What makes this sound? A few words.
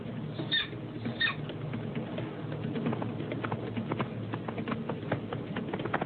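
animal call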